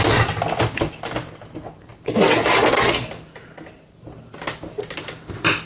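Plastic back cover of an HP TouchSmart 23 all-in-one being pried off by hand: several sharp clicks and cracks as its snap clips let go, with a longer stretch of plastic scraping and rubbing about two seconds in.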